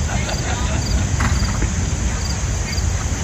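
Soft hoofbeats of a horse trotting on a sand arena, faint under a steady low wind rumble on the microphone, with an insect chirping at regular intervals and faint distant voices.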